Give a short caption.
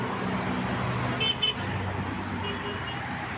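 Steady road traffic noise.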